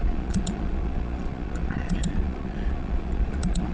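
Computer mouse clicking as points are placed on a CAD spline: three pairs of quick, faint clicks about a second and a half apart, over a low background hum.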